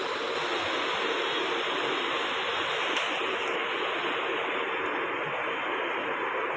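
Steady, even rushing hiss of background noise, like running water, with no speech, and a faint click about three seconds in.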